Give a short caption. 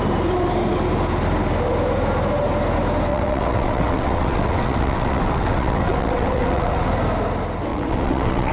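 JR Hokkaido 721 series electric train pulling into the platform.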